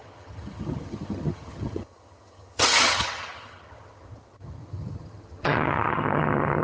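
Two rifle shots about three seconds apart, each a sharp crack followed by a long echoing fade. The second, near the end, is the louder and is still ringing out.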